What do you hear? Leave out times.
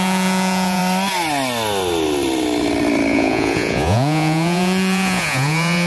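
Stihl MS 382 two-stroke chainsaw cutting through a thick rain tree trunk. The engine is held at high revs, its note sagging as the chain loads up in the wood and dropping and picking back up several times between pushes.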